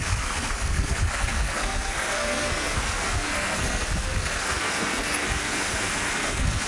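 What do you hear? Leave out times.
Water splashing from a fountain's spray jets into its pool, a steady hiss.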